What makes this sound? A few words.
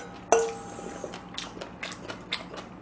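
spoon and bowl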